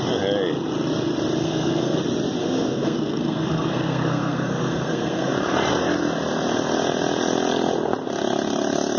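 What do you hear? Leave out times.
Motorcycle engine of a motorized tricycle running under way, heard from its sidecar, the pitch dropping and climbing again several times with throttle and gear changes, over steady road noise.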